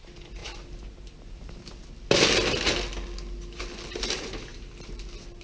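A loud crunching, breaking crash about two seconds in, then a few lighter crunches, like debris or glass breaking underfoot. A faint steady hum runs underneath.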